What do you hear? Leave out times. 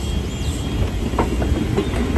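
Izuhakone Railway Daiyuzan Line electric train running on the track, a steady low rumble with the wheels clicking over rail joints.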